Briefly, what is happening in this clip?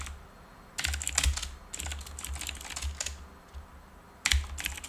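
Typing on a computer keyboard: bursts of quick key clicks broken by short pauses.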